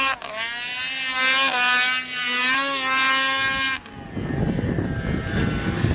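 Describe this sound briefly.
Snowmobile engines running hard, their pitch wavering and gliding up and down as the sleds climb and turn.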